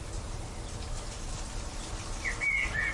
A breezy day in rural South Yorkshire. Blackbird singing on the top of a hedge but recorded this from inside our garage, hoping to be out of the wind. A passing car didn't help before the bird flew away. Sparrows in the background.